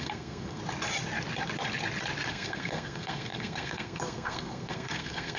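A utensil stirring and whisking a cream sauce in a bowl, clicking against the side irregularly, about one or two clinks a second.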